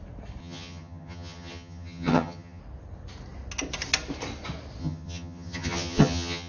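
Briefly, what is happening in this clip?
Scattered clinks and knocks of tools and parts being handled in a car's engine bay.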